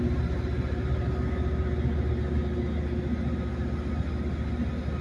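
Steady low diesel-engine rumble of the departing rail grinding train with a faint hum, slowly fading as it moves away.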